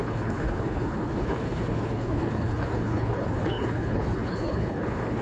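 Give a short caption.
Interior of an R160A subway car running along the line: steady rumble of the wheels on the rails, with a low hum that fades in and out.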